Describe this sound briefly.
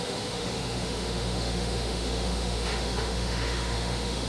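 Steady rumble and hum of an M7 electric railcar, heard inside its small restroom.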